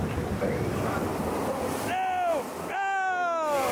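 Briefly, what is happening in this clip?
Steady rush of water along the boat-ride flume, with a person's voice giving two high, falling whoops.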